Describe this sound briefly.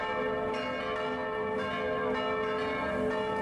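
Several church bells swinging in full peal, rung by belt-driven wheel mechanisms, with their strokes overlapping in a continuous, steady clangour of many tones.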